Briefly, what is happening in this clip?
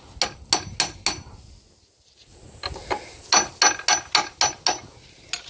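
Hammer blows on a metal punch set against the stuck gland nut of a backhoe hydraulic cylinder held in a vise, struck to drive the nut round.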